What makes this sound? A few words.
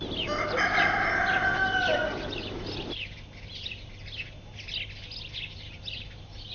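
rooster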